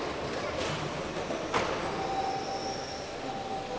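Electric 1/12-scale GT12 radio-controlled racing cars running on a carpet track: a steady rush of motors and tyres, broken by a couple of sharp clacks about one and two seconds in. A thin, steady motor whine sets in about halfway.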